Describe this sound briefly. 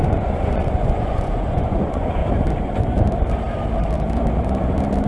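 Kawasaki Versys motorcycle being ridden in traffic: a dense rumble of engine and wind rush that grows gradually quieter as the bike slows down.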